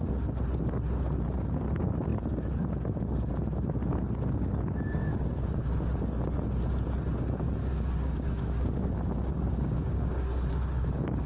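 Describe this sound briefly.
Steady wind rumbling on the microphone aboard a small open boat at sea, with a few short knocks.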